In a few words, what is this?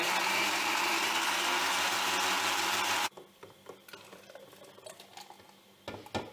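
blender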